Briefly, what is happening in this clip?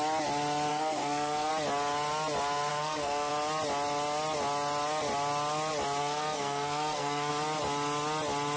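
Two-stroke chainsaw rip-cutting a log lengthwise into boards, the engine at full revs with its pitch rising and falling rhythmically as the chain bites.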